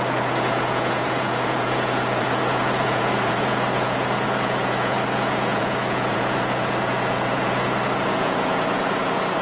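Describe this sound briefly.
Freightliner semi tractor's Cummins diesel engine running steadily while the dump trailer is raised to unload.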